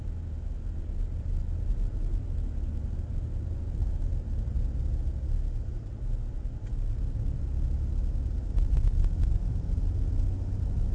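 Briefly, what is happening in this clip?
Car driving over an unpaved forest track, heard from inside: a heavy low rumble from the tyres and body with a fast crackle of gravel.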